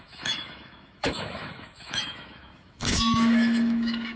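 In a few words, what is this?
rifle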